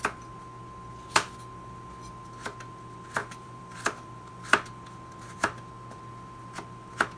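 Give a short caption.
Kitchen knife chopping a carrot into sticks on a plastic cutting board: sharp, irregular knocks of the blade hitting the board.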